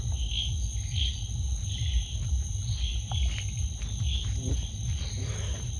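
Night-time outdoor ambience: a faint steady high insect drone and scattered short high chirps over a low steady rumble.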